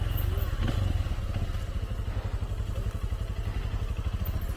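Motorcycle engine running steadily at low revs, with a rapid even firing pulse.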